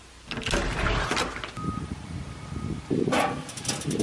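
A black metal curbside mailbox being opened, with a few knocks and clicks of its metal door over a low outdoor rumble.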